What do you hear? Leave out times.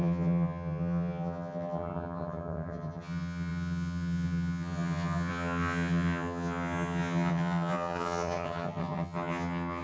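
Rally car engine revving hard through the gears on an autoslalom run.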